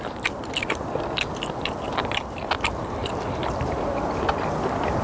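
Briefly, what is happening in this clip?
Close-miked chewing of sliced raw skate, with many small wet mouth clicks and crunches of the fish's cartilage.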